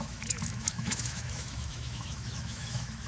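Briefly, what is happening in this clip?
A dog rooting and digging at a burrow in dry grass and loose dirt.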